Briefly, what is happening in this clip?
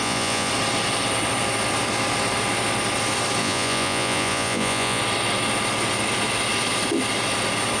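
Steady whine and rush of a parked Boeing 737 jet airliner's turbine, several unchanging high tones over a constant roar.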